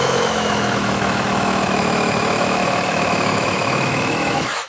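Ryobi P519 18V brushed cordless reciprocating saw with a wood blade cutting through a 2x4, running steadily at full speed for about five seconds and stopping suddenly as the cut is finished. A brief clatter follows right after it stops.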